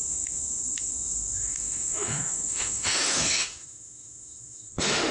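A small silver-tail kwitis (Filipino bottle rocket) launching: a sputtering hiss builds into a brief loud whoosh as it takes off, and about a second and a half later a single sharp bang that echoes. Crickets chirp steadily throughout.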